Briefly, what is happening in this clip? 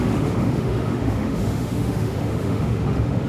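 LRT Line 1 light rail train coming into the station.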